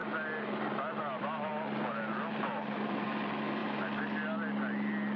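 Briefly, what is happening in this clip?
Helicopter running steadily.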